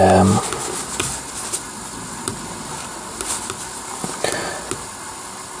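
A brief voice sound at the start, then a handful of faint, sparse clicks from a laptop being operated to run the diagnostic scan.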